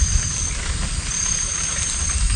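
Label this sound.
insects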